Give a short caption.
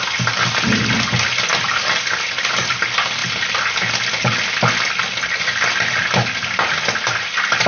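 Steady hiss of food cooking on a gas stove, with irregular knocks and scrapes of a wooden spoon stirring maize-meal porridge (ugali) in a metal pot.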